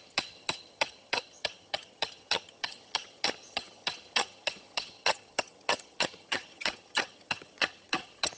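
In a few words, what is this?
knife chopping wood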